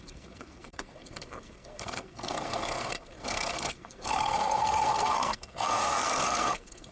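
Serger (overlock machine) stitching in short runs, started and stopped about four times, the longest just over a second, with a steady motor whine through each run. A single click comes about a second in.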